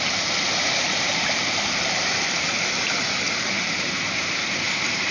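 Steady rushing of water, an even hiss that stays level throughout.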